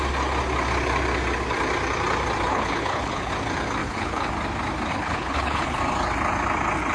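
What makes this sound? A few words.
truck engine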